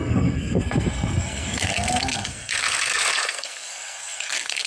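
Mussel shells clattering and clinking as they are tipped from a steel pot into a metal pan of sauce, with a few more bursts of shell clatter as they settle. A short voice is heard about two seconds in.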